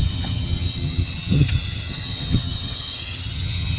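A steady, high, thin buzzing whine coming from something caught and held in a dog's mouth, wavering a little near the end. A few soft low thumps sound about one and a half seconds in.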